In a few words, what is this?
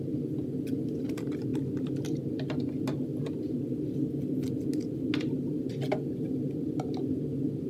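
bottles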